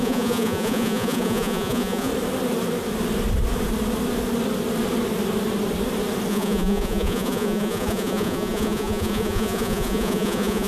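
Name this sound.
bee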